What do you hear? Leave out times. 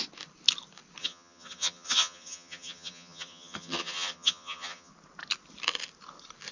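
A person biting and chewing roasted small birds, with many sharp, irregular crunches as the crisp meat and small bones are bitten through.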